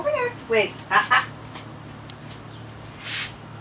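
Young puppies whining and yipping in short, high, falling cries while held in a wait for their food, with a quick run of raspy yips about a second in. A short hiss follows a little past three seconds.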